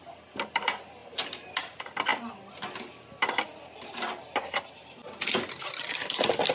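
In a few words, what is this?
plastic wrap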